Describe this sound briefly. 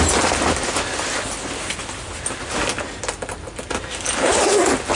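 Metal zip on a heavy waxed-canvas parka being started at the hem and pulled up.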